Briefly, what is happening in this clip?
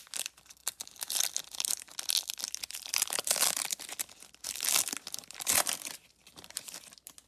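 A trading-card pack's foil wrapper being torn open and crinkled by gloved hands.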